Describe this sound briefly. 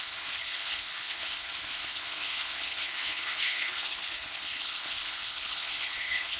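Handheld power tool cutting excess fiberglass from the edge of a helmet shell: a steady motor whine that wavers slightly as it cuts, under a loud hiss.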